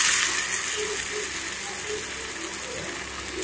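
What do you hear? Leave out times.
Hot mustard oil in a kadai sizzling as balls of carrot and radish pakoda batter are dropped in by hand.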